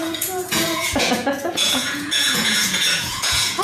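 Pieces of dry lasagna pasta clattering and clinking against a ceramic bowl as they are handled, a quick run of small sharp clicks.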